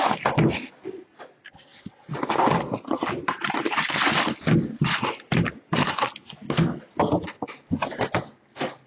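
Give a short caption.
Foil trading-card pack wrappers crinkling and tearing open, with cards rustling as they are handled; irregular crackles and rustles with short pauses.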